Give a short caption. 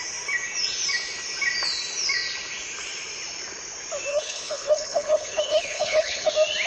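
Several birds calling faintly: rows of short high chirps and runs of fast, lower pulsed notes, repeating.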